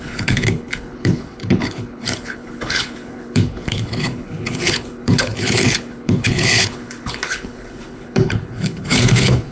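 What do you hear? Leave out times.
Utility knife blade scraping along the joints between glass wall tiles, cleaning out the joints in many short, irregular strokes.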